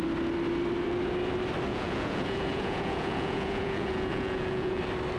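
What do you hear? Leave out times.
Motorcycle engines running hard during track practice.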